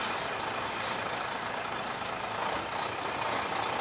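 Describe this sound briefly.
CR70 diesel railcar running along the track, its engine and wheels heard through an open window as a steady rumble.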